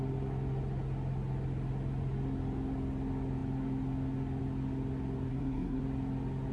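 Bearhawk bushplane's piston engine and propeller running steadily, heard inside the cockpit, with a higher tone in the drone strengthening about two seconds in.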